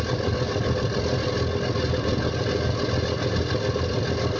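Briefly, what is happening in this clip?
Steady low drone of a boat's engine heard from on board.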